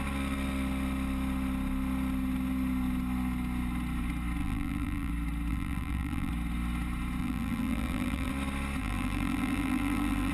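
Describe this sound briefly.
DLE-30 single-cylinder two-stroke gas engine of an RC floatplane, heard up close from the aircraft, running steadily in flight with gentle rises and falls in pitch over a low wind rumble.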